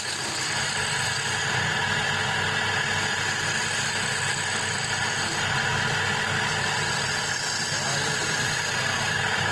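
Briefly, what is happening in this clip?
Wood lathe running steadily while a hand-held turning tool cuts the spinning wooden blank, a continuous scraping hiss of the cut over the machine's running noise.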